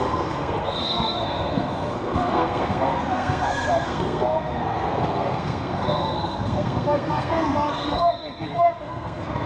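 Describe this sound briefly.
Basketball game sounds in a reverberant gym: a ball bouncing on the hardwood floor amid the steady overlapping chatter and calls of players and spectators, with several brief high squeaks scattered through it.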